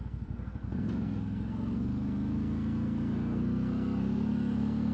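ATV engine under way, picking up revs about a second in, its pitch climbing over the next few seconds and then holding steady.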